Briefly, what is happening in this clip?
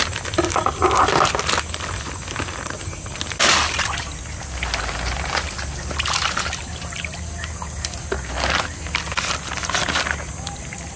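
Water being poured and sloshed in irregular bursts, with a few sharp knocks in between.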